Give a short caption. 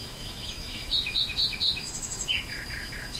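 Songbirds chirping and trilling in short, scattered phrases over a steady high-pitched tone.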